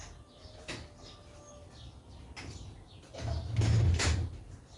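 Small birds chirping here and there in the background. About three and a half seconds in, a loud rumbling thud lasts roughly a second and is the loudest sound.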